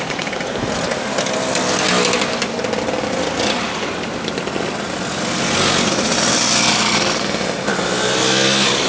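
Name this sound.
motor scooter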